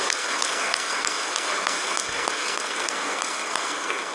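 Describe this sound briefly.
Audience applauding.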